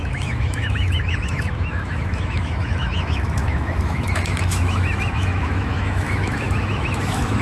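A flock of birds calling: many short, high, overlapping chirps scattered throughout, over a steady low rumble.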